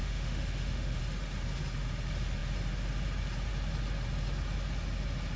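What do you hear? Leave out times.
Case IH 2388 combine harvesting corn. Its diesel engine and threshing machinery run with a steady drone that grows slightly louder as the machine comes closer.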